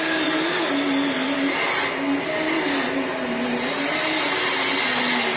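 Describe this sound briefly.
Wood lathe running while a hand-held gouge cuts a spinning wooden blank: a motor hum that slowly rises and falls in pitch under the rough hiss of the cut, which swells and fades as the tool is worked along the piece.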